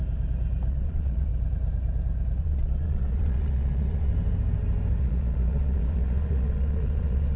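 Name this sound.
motorcycle engine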